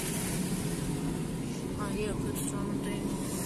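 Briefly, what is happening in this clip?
Steady road and engine rumble heard from inside a moving vehicle.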